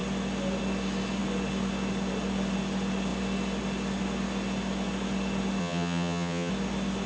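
Steady low hum over a constant hiss, with no distinct events: room tone with electrical or appliance hum.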